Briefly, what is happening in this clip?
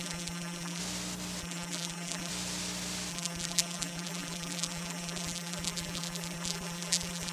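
Steady hiss with a constant low hum beneath it, at an even loudness: noise on a videotape's audio track with no programme sound on it.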